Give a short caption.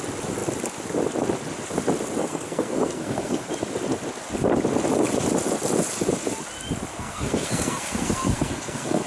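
Small waves washing and splashing over a rocky shoreline in an irregular, surging rush, with wind buffeting the microphone.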